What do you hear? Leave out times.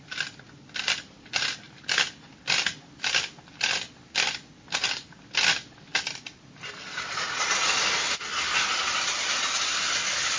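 A tinplate clockwork toy locomotive's key being wound.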